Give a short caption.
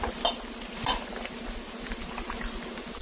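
A metal spoon stirring egg noodles in a thick creamy sauce in a stainless steel pot: a few short wet squelches and light clicks of the spoon against the pot.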